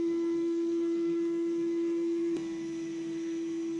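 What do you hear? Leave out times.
Steady electric whine of a bass boat's trolling motor holding one pitch.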